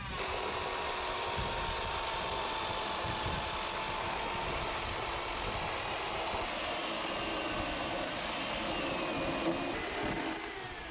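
Corded electric power saw cutting through a thick hardwood plank. It starts about half a second in, runs steadily under load for about ten seconds, then drops away with falling whines near the end.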